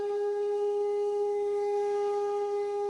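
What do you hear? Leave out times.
One loud, steady drone note with a stack of overtones, held unbroken over a faint hiss.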